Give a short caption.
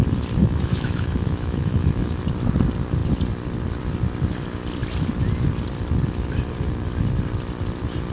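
Wind buffeting the microphone: an uneven low rumble that swells and falls in gusts.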